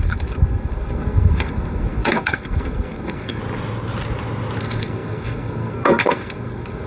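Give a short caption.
Hatchet chopping wood on a chopping block.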